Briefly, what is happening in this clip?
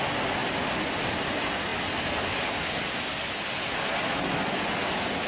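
Steady, loud rushing noise of a drilling rig blowout: the well flowing out of control while burning at the rig floor.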